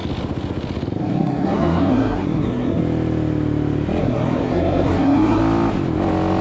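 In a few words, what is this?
ATV engine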